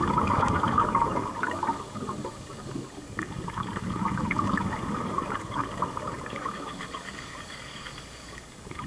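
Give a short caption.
A scuba diver breathing through a regulator underwater.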